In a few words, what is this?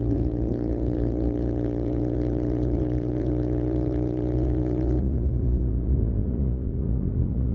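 motorcycle engine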